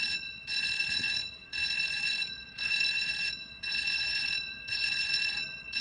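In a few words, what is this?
level crossing bell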